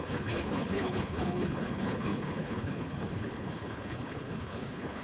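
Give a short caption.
Freight train of covered hoppers and boxcars rolling past close by.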